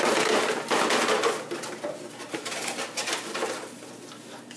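Paper team slips rustling and rattling inside a cardboard 12-pack beer box as it is shaken and a hand rummages for the next slip. It is loudest for the first couple of seconds, then thins to lighter, scattered rattles that die away about four seconds in.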